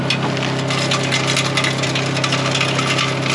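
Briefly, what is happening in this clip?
Portable electric cement mixer running, a steady motor hum with the rattle of its drum gearing.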